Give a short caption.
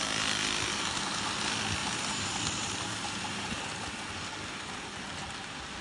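Model freight train cars rolling past on the track with a steady rushing rumble.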